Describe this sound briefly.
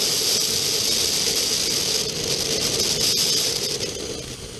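Motorcycle riding at road speed: wind rushing over the microphone with the engine running underneath.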